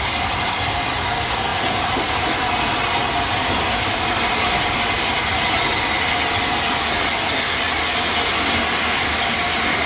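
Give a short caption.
A2 pacific steam locomotive 60532 Blue Peter and its train of carriages rolling slowly into a station. It grows steadily louder as it draws near and reaches the listener.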